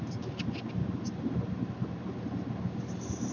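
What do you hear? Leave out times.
Pencil scratching lengthwise along a model rocket body tube as guide lines are drawn against an aluminum angle.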